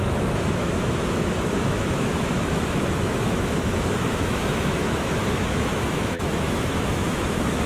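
Breaking ocean surf, a steady rushing noise, with wind on the microphone. The sound drops out very briefly twice near the end.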